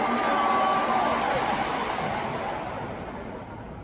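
A large concert crowd cheering and screaming, with a few high shrieks standing out, dying down steadily over a few seconds.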